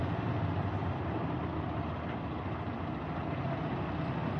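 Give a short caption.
Tractor-trailer's diesel engine running at low speed while the rig is backed toward a loading dock, heard from the cab with the driver's window open.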